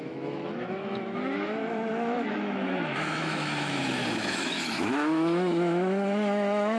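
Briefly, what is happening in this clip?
Autocross race cars' engines revving hard and easing off as they race on a dirt track, the pitch climbing and dropping again and again with throttle and gear changes.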